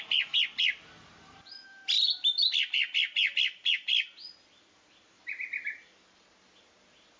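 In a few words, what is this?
leafbird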